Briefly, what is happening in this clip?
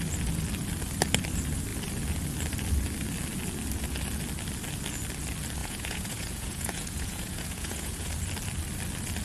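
Steady light rain: an even soft hiss, with a few single drops standing out.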